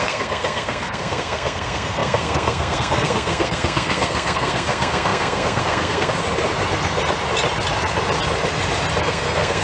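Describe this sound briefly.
Passenger coaches of a long Indian Railways express rolling past, their wheels clattering over the rail joints in a steady clickety-clack.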